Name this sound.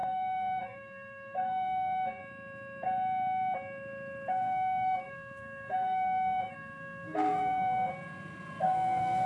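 level crossing alarm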